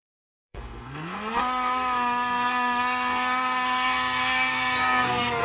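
Snowmobile engine coming in suddenly about half a second in, its pitch rising quickly as it accelerates, then holding steady at high revs as a loud, even whine.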